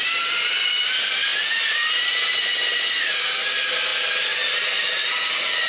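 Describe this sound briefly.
LEGO Mindstorms NXT servo motors whining as the small robot drives along, a steady high whine that drifts up and down in pitch as the motors change speed.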